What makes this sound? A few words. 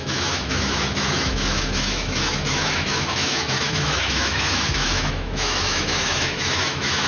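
spray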